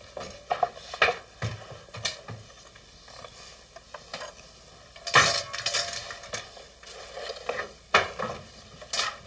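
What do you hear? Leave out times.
Scattered knocks and metallic clanks from bakers weighing out dough on a hanging balance scale with metal pans.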